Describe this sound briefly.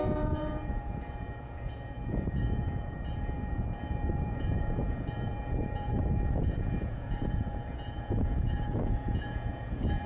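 Railroad crossing bell dinging steadily while a commuter train's diesel locomotive approaches.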